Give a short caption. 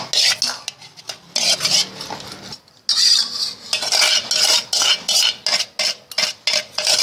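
Metal spoon clinking and scraping against a steel bowl as a toddler eats noodles.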